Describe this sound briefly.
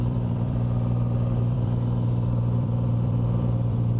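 Steady drone of a single-engine light aircraft's engine and propeller, heard from inside the cockpit in flight.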